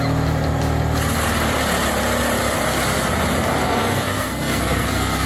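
Tracked wood chipper's engine running steadily, then about a second and a half in the sound turns rough and noisy as it starts chipping logs fed in by a crane.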